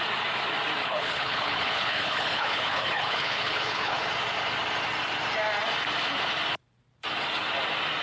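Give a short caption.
Street noise of people talking over a running vehicle engine.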